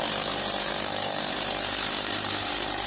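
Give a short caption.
Tractor-driven chaff cutter running steadily as dry fodder stalks are fed in: the tractor's diesel engine under load together with the cutter's spinning blades and blower, a loud continuous mechanical sound.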